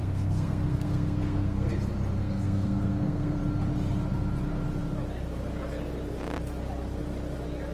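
A low, steady soundtrack drone with a held higher tone above it, dropping somewhat in level about five seconds in.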